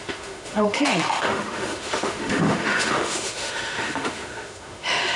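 Handling noises of paint cups and supplies on a table: scattered light knocks and clinks, the loudest a single knock about two and a half seconds in, with a brief low murmur of a woman's voice about half a second in.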